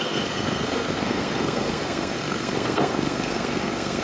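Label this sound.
telephone bell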